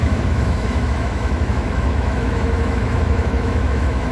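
Steady low engine rumble on a car ferry, heard from inside a car.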